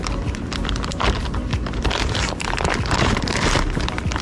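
Plastic Ziploc bag crinkling and rustling as hands squeeze and press it shut. Irregular crackles, loudest about three seconds in.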